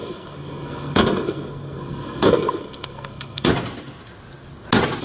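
A car being struck hard again and again: four sharp bangs, evenly spaced about a second and a quarter apart, as its body and glass are smashed.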